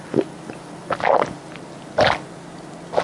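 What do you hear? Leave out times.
A person gulping a carbonated lemon drink from a glass.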